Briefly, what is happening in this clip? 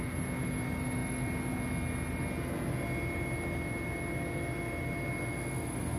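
Mi-8 helicopter's twin turboshaft engines and transmission running steadily, heard inside the cockpit: a dense, even rumble with a steady high whine over it.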